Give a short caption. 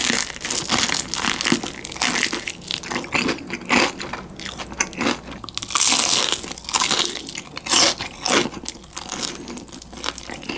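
Close-miked biting and chewing of very crispy fried chicken (Kyochon Rice Chicken).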